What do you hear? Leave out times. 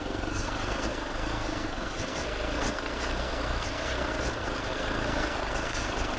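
Hero Xpulse 200's single-cylinder engine running as the motorcycle rides over a rough, rocky off-road trail, with frequent knocks and clatter from the bike bouncing over the ground.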